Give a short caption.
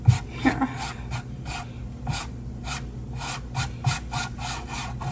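Paintbrush dabbing and scrubbing on a canvas.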